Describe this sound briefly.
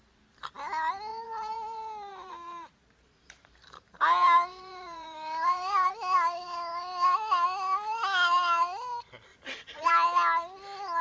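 Domestic cat yowling: three long, drawn-out meows with a wavering pitch.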